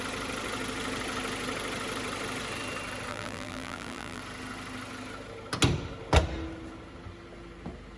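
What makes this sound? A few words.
car engine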